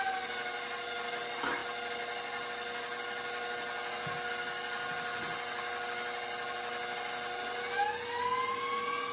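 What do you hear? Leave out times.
Stand mixer motor starting up and running, its wire whisk beating cookie batter in a stainless steel bowl.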